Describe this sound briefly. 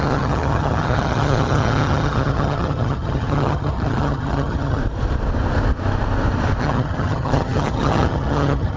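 A Yamaha XTZ 250 Ténéré's single-cylinder engine under way, heard through heavy wind rumble on a helmet-mounted microphone.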